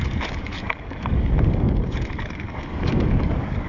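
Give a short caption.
Mountain bike descending dirt singletrack at speed: steady wind buffeting on the microphone, with the tyres rumbling over the trail and frequent sharp clicks and rattles from the bike over bumps.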